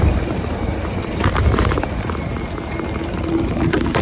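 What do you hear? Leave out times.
Outdoor street ambience on a handheld phone microphone while walking: a steady low rumble with a few sharp knocks and clicks.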